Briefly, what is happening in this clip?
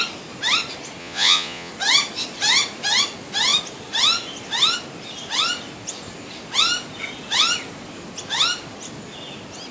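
Australian magpies calling.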